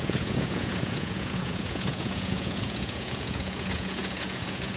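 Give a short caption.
Kobelco hydraulic excavator's diesel engine running steadily as it digs mud and swings the loaded bucket.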